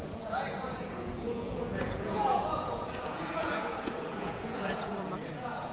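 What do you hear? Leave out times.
Several voices shouting and talking over one another around a kickboxing bout, with a few short thuds from blows landing.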